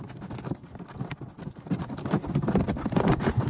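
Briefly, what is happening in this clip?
Irregular plastic clicks, knocks and rustling from gloved hands working the connectors and plugs of a 2008 Opel Zafira's rear fuse box.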